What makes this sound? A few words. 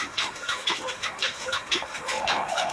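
clock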